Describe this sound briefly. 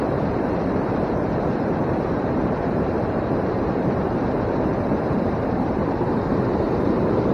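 A steady rushing noise with no pitched sound or knocks in it.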